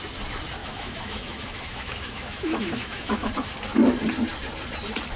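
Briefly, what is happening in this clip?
A few short animal calls.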